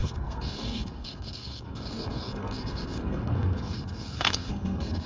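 Short hisses from an aerosol spray-paint can over steady outdoor background noise.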